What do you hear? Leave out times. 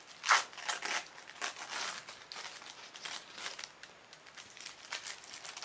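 Red paper wrapper of a pack of Chinese firecrackers being torn open and crinkled by hand: a run of short papery rips and crackles.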